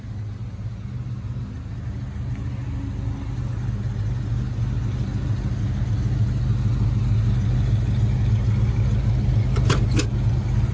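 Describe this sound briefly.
1972 GMC C10 pickup's engine idling steadily.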